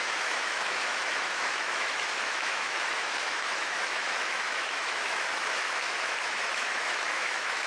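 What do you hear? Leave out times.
Large audience applauding.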